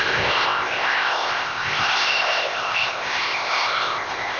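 Jet engines of a Boeing 737-300 airliner running as it rolls along the runway. A steady engine rush carries a thin high whine that slides down in pitch over the last second or so.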